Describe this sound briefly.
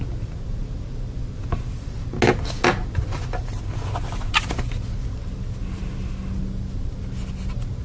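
Scattered sharp clicks and taps, about seven in all, from handling a small spiral-bound notebook, a pen, an Apple Pencil and an iPad on a wooden desk, over a faint low hum.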